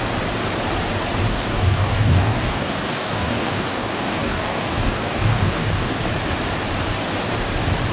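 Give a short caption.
Waterfall rushing steadily: a tall fall plunging down a narrow rock gorge into smaller cascades, an even, unbroken hiss. A few soft low bumps come through underneath.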